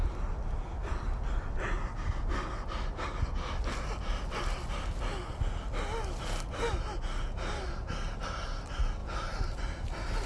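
A man gasping for breath in quick, repeated gasps, with a few brief voiced whimpers in the middle.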